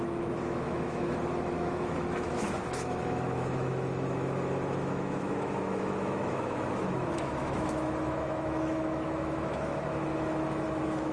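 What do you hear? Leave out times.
Inside a moving city bus: the engine and drivetrain drone steadily over road noise, their pitch rising and falling a couple of times as the speed changes.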